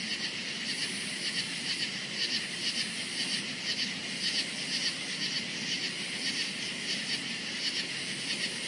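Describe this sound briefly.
Chorus of crickets chirping in an even, steady rhythm, with a higher trill that comes and goes.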